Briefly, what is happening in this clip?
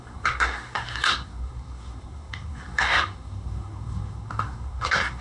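A Kydex knife sheath being handled on a belt: irregular sharp plastic clicks and snaps, several in quick pairs, as the rigid sheath and the knife in it are worked.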